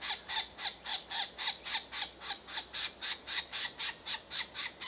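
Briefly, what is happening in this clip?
European green woodpecker nestlings begging for food at the nest hole.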